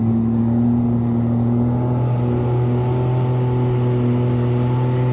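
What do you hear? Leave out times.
Jet ski engine running steadily at speed while towing a rider on a tube, close up, with the rush of its jet wake and spray.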